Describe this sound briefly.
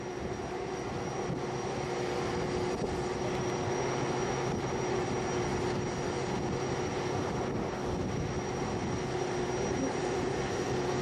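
Steady loud drone of running aircraft machinery with a constant high whine over a lower hum.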